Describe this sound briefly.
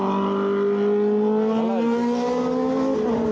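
Several sport motorcycle engines running at a steady raised idle together, their pitches drifting slowly up and down a little.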